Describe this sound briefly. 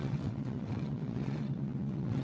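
A motor vehicle driving steadily, its engine and road noise making an even low rumble with no change in speed.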